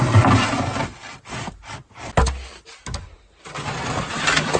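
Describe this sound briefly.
Sawn wooden planks being handled and stacked: irregular knocks and scrapes of boards against each other and against the log wall.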